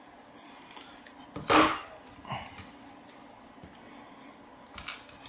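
Small hand tools being handled on a wooden workbench: one short knock about one and a half seconds in, as of red-handled wire cutters set down on the board, with a few faint clicks and taps later.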